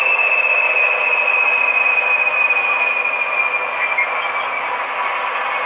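H0 model SU42 diesel locomotive's DCC sound decoder playing a diesel engine sound through its small onboard speaker, tinny and steady, with a high whine that slowly drops in pitch.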